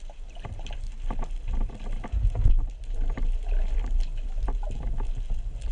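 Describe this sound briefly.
Muffled underwater water noise heard through a speargun-mounted camera's housing: a steady low rumble with irregular knocks and bumps as the gun and line are handled.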